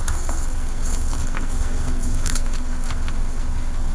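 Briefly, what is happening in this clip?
Car tyre rolling over plastic squeeze tubes of slime on asphalt.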